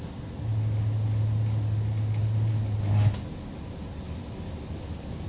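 Regional passenger train running, a steady low rumble of the carriage in motion. About half a second in, a loud, steady low hum starts and holds for about two and a half seconds, then cuts off suddenly with a short click.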